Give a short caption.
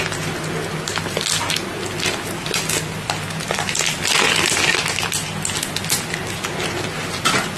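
Crunchy slime full of foam beads crackling and popping as fingers press into it.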